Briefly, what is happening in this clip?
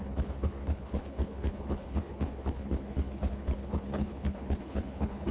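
Eurocopter EC135 helicopter hovering close by: its main rotor beats in an even, steady rhythm over the constant hum of its turbines and rotors.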